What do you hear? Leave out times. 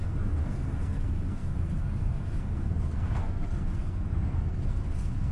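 AVG Stadtbahn light-rail train running steadily at speed on open track, heard from the driver's cab: a continuous low rumble of wheels on rails and running gear.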